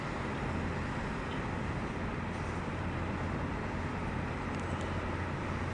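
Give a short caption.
Car driving along a road heard from inside the cabin: steady tyre and engine rumble with a low hum.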